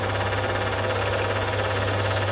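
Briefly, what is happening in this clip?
Film projector running: a steady, fast mechanical clatter over a low hum.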